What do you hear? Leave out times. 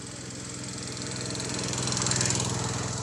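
A motor vehicle passing by.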